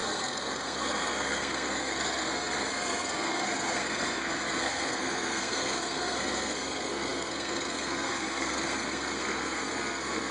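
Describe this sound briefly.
Kubota B2100 compact diesel tractor running steadily under load, driving a front-mounted Kubota B2660 snowblower that is throwing snow.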